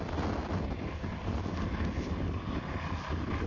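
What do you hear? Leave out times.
A dirt bike's engine running steadily as it rides across the hillside, with wind noise on the microphone.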